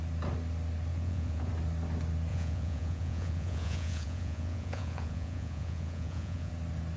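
Cooking oil heating in a wok over a gas burner, with a few faint crackles, under a steady low hum.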